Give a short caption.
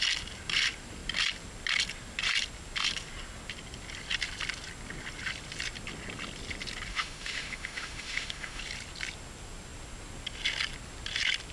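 Ice skimmer scooping and scraping slush and broken ice out of an ice-fishing hole.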